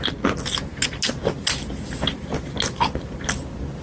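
A person chewing food close to the microphone: scattered, irregular soft clicks and crunches.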